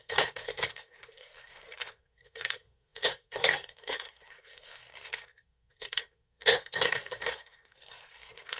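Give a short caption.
Toy plastic gumball machine dispensing gumballs over and over: coins dropping in, and gumballs rattling down the plastic spiral chute and clattering into a plastic tray.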